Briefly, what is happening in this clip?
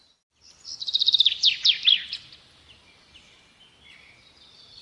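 Songbird singing.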